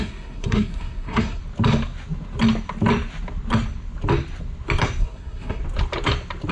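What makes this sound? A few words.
floor jack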